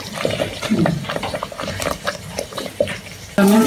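A spatula stirring thick curry sauce in a stainless-steel pot, heard as faint scrapes and light taps against the pot. A voice comes in near the end.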